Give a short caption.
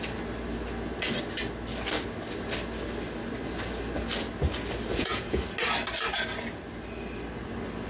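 Metal pots, pans and utensils clinking and knocking in scattered sharp strikes.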